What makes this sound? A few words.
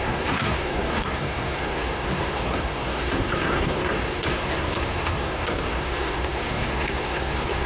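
power tool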